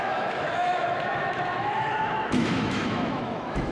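A gymnast's vault in a gymnasium over echoing crowd chatter: a sharp thud about two and a half seconds in from the takeoff on the springboard and vault table, then a deeper thud near the end as he lands on the landing mat.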